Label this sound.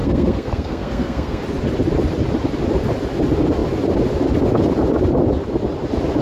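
wind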